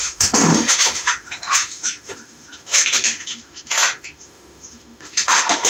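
Small metal screws rattling and clinking in a box as a hand rummages through them, in three short bouts.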